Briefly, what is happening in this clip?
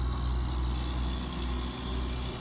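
Steady road traffic noise.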